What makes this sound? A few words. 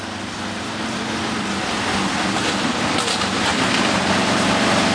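vehicle engine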